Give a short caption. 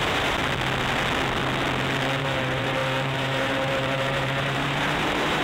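Engine of a radio-controlled Nexstar model airplane running at speed, heard from a camera on board, under loud wind rush on the microphone.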